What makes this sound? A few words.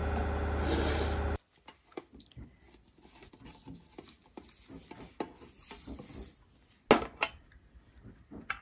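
box opening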